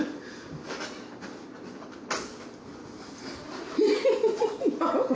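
A few light clicks and one sharp knock a little before the middle, then a woman's wordless voice in short sounds that rise and fall near the end.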